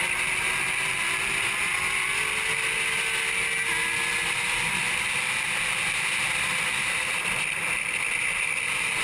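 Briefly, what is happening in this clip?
2007 Honda CBR600RR's inline-four engine at racing revs, its pitch climbing and dropping back again and again with throttle and gear changes, over a steady rush of wind.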